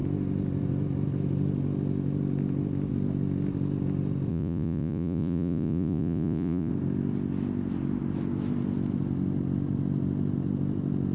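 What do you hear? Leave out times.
Kawasaki Ninja ZX-6R's 636 cc inline-four running through an Akrapovic exhaust while riding, held at a steady engine speed.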